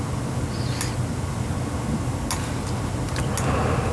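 A handful of faint computer mouse clicks, irregularly spaced, over near-silent room tone.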